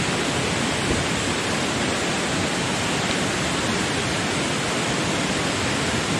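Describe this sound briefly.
River water rushing steadily.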